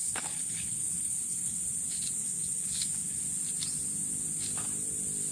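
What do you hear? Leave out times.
A steady high-pitched drone of insects, with faint irregular clicks from a kitchen knife slicing a long green chili held in the hand.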